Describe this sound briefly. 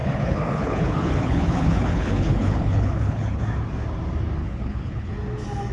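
Diesel fire engine driving past close by.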